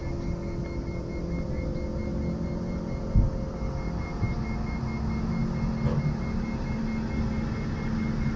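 Steady machine hum with a faint high whine over it, and a single low thump about three and a half seconds in.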